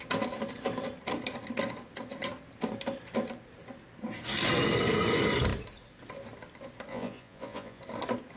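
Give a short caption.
Small irregular plastic clicks as the float-height adjustment knob of a toilet fill valve is turned.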